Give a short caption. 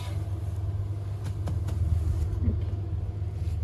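Long metal spatula scraping and tapping on a hot crepe griddle as a large crepe is lifted off and folded, with scattered light scrapes and clicks over a steady low hum.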